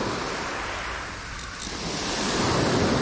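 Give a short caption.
Sea waves breaking and washing up the beach.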